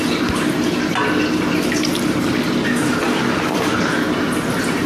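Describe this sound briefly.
Syrup bubbling and crackling on a hot, freshly cooked künefe in its pan: a steady low hiss with scattered sharp ticks.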